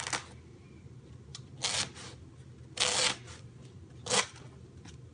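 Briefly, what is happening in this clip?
Carpet being worked by hand into the edge along a baseboard: about six short scuffs and rustles as the pile is tucked and creased onto the tack strip, over a steady low hum.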